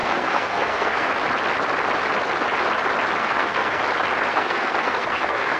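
Studio audience applauding: many hands clapping at a steady pace.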